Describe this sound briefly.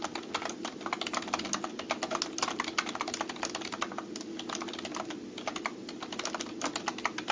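Typing on a desktop computer keyboard: bursts of quick key clicks with short pauses between phrases, over a steady low hum.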